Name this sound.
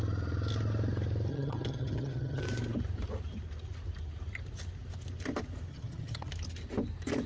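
engine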